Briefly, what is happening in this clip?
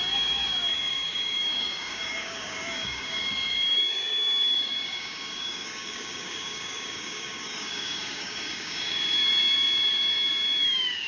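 Hoover ONEPWR Evolve Pet Elite cordless upright vacuum running, a steady high whine over suction noise.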